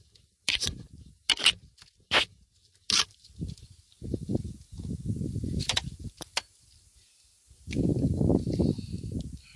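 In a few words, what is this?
clicking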